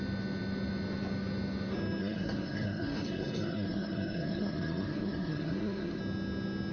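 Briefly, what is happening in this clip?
Hyrel 3D printer running a print: its stepper motors whine as the two-head carriage moves.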